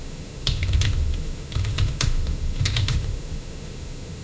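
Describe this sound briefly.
Computer keyboard keys tapped in four short bursts of a few keystrokes each, typing ticker symbols into a trading platform.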